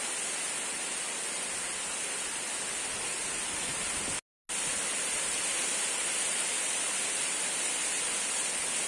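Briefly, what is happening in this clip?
Heavy rain pouring steadily, a dense even hiss.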